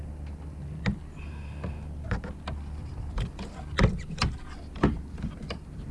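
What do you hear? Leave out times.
Irregular knocks and clacks of a freshly gaffed halibut being hauled and handled on a plastic kayak: fish, gaff and gear bumping against the hull.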